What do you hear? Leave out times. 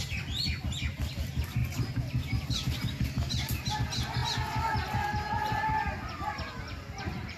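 Small birds chirping and a chicken calling, over a low, rapidly pulsing rumble.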